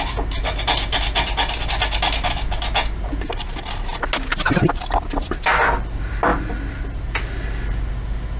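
A utility knife blade scraping rapidly at the metal end of an 18650 lithium-ion cell, roughening the terminal so solder will take. The scraping stops about two and a half seconds in, followed by a few sharp clicks and knocks as the cell and knife are handled.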